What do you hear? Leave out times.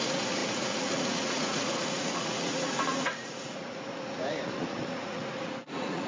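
Industrial horizontal band saw running steadily as it cuts through railroad track.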